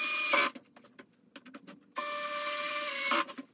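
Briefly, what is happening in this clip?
Cordless drill/driver running at low speed, driving screws into a plastic crate's panels.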